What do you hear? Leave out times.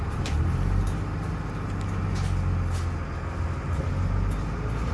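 Dennis Trident double-decker bus's diesel engine running under way, heard on board from the upper deck.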